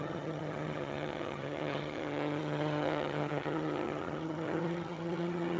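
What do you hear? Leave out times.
Super farm class pulling tractor's diesel engine running hard under load as it drags the weight-transfer sled.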